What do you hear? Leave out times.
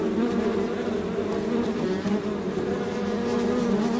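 Many bees buzzing together in a dense, steady hum that wavers slightly in pitch.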